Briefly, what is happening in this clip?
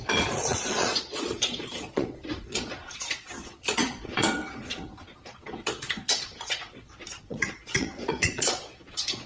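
Eating sounds from bowls of rice noodles: irregular slurping and chewing mixed with chopsticks and spoons clicking against bowls.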